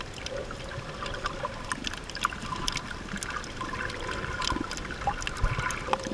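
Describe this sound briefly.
Underwater water noise heard through a camera held below the surface while snorkeling.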